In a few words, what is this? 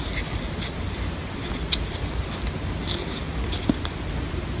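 plastic capsule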